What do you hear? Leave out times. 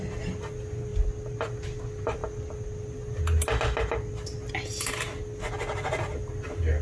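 A spatula scraping and tapping against a nonstick frying pan as it works under a half-cooked pancake.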